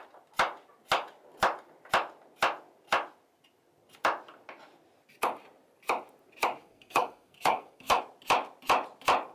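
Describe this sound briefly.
Kitchen knife slicing a cucumber into rounds on a wooden cutting board.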